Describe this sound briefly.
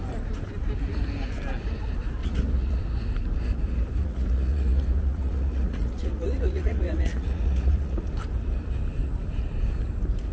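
Outdoor city street ambience at walking pace: a steady low rumble of traffic.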